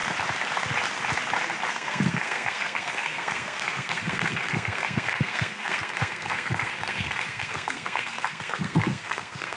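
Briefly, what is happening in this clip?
Audience applauding: a dense patter of many hands clapping.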